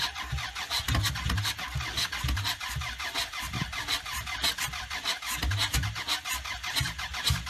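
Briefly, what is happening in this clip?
1993 Toyota Camry engine being cranked over by its starter on a cold start, turning over in an uneven rhythmic chug without catching.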